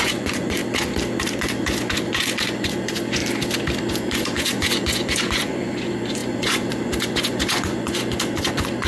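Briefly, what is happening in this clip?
Plastic spoon stirring a mix of tuna and cheese in a foam bowl: irregular scraping and clicking of the spoon against the bowl, over a steady low hum.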